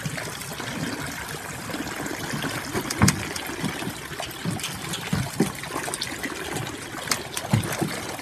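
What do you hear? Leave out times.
Water sloshing and bubbling irregularly around a submerged boat lift frame as an inflatable lift air bag is pumped up underwater and rises to the surface.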